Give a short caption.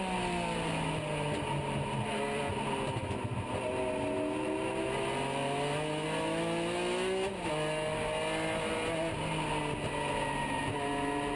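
Porsche GT3 R race car's flat-six engine heard from inside the cockpit under racing load.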